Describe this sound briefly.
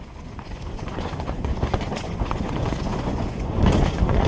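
Wind rushing over a helmet-mounted camera's microphone during a downhill mountain-bike run, with tyres on a dirt trail and scattered knocks and rattles from the bike.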